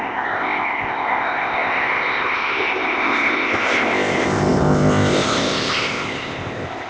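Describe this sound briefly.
Airbus A350-900's Rolls-Royce Trent XWB turbofans on final approach with gear down, passing low directly overhead.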